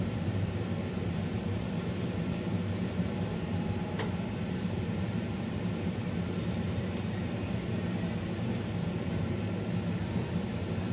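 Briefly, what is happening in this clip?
A steady low mechanical hum that does not change in level, with a few faint clicks over it.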